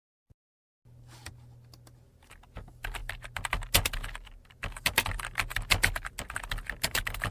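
Fast typing on a computer keyboard: a few scattered key clicks starting about a second in, then a dense run of clicks from about three seconds, with a short pause near the end, over a low steady hum.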